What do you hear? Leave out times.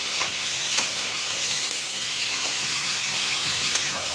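Chopped jackfruit frying in hot oil in a metal kadai: a steady sizzle. A spoon stirs the pieces, with a few sharp clicks of the spoon against the pan.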